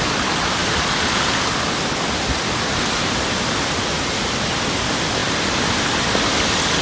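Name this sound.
hot spring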